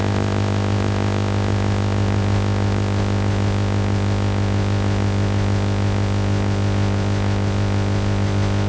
I made this in Audacity! 0.1 Hz increments every second!
Sound ID is: 593661